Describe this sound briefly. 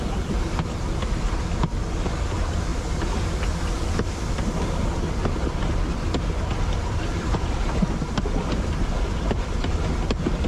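Puffing Billy narrow-gauge train running along the line, heard from the front: a steady low rumble with wind noise and faint scattered clicks.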